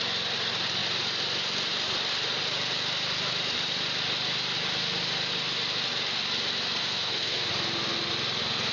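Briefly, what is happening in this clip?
The 6 HP Tecumseh H-60 single-cylinder engine of a 1967 Wheel Horse Lawn Ranger garden tractor running steadily under load, powering a 32-inch STR-324 snowthrower through snow.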